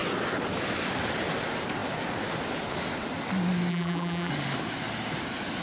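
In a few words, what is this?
rushing noise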